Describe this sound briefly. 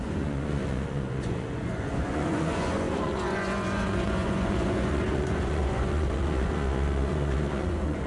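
Lincoln Mark VIII's V8 running hard at high revs, heard from inside the cabin, its pitch rising and falling with throttle.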